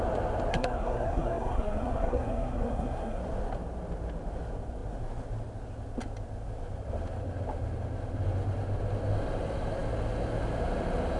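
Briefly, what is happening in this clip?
Car driving, heard from inside the cabin.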